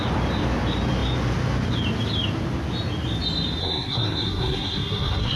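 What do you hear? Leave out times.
Small birds chirping repeatedly in the background.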